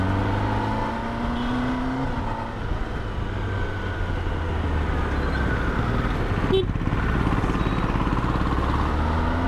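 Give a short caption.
Inline-four superbike engine under way, its pitch rising again and again as it accelerates through the gears, over road and wind noise.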